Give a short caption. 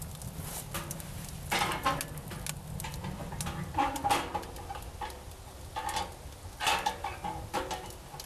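Wood fire burning hard in a tent stove, crackling and popping over a steady rush. Scattered sharp clicks run throughout.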